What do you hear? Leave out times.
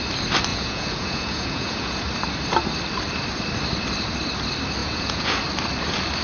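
Steady, high-pitched chorus of night insects trilling without a break. A handful of sharp wood snaps and cracks from the campfire and its sticks sound over it.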